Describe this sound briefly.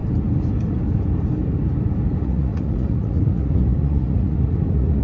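Steady airliner cabin noise beside the wing of a descending Airbus A319: a deep, even rumble of engine and airflow.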